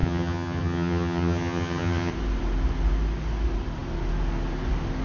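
Steady low hum of an idling car engine, with wind rumbling on the microphone.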